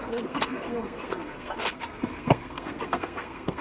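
Outdoor football on artificial turf: players' voices calling out briefly at the start, then scattered knocks and thuds of ball contacts and running feet, with one sharp crack a little before the midpoint and a heavier thud just after it.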